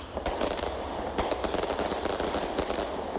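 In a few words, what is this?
fireworks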